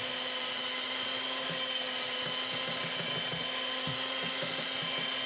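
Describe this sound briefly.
A few sharp knocks and clicks.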